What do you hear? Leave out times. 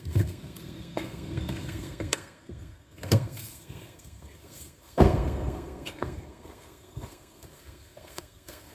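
Thuds, knocks and handling noise inside a car, at uneven intervals.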